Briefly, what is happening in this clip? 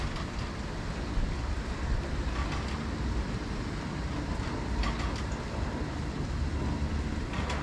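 Christ Cadis rollover car wash in its polish stage: a steady hiss of liquid spraying onto the car over the gantry's running machinery.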